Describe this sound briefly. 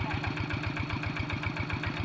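Single-cylinder diesel engine of a two-wheel hand tractor running steadily as it works a flooded paddy, with a fast, even chugging.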